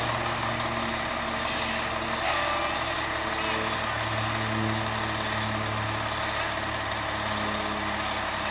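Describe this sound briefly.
A 1997 Pierce Lance fire engine's diesel engine idling steadily, with a few short hisses of air from its air brakes.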